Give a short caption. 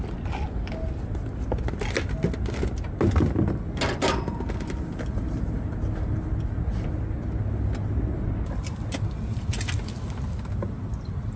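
A plastic drink dispenser and a plastic bottle being handled: a scatter of sharp plastic clicks and knocks.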